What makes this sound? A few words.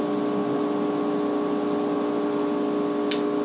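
electrical hum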